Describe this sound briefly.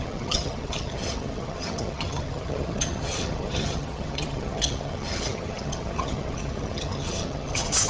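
Close-up chewing and wet lip smacking of a person eating mackerel fish curry by hand: an irregular run of short smacks and clicks.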